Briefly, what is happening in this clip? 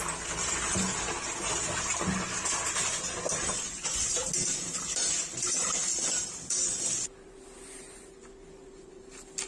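Cooking at an iron kadai.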